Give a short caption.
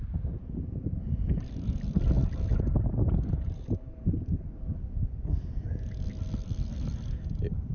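Wind buffeting an open-air camera microphone: a loud low rumble with a few short bursts of higher hiss.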